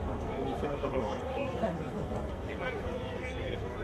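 Indistinct background chatter: several voices talking at once at a moderate, steady level, with no clear words.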